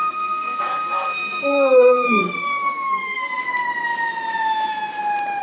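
Fire truck siren holding one steady pitch, then from about two and a half seconds in winding slowly down in pitch. About one and a half seconds in, a German Shepherd gives a short howl that falls in pitch.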